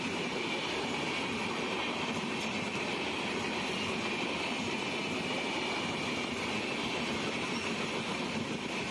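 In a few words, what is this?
train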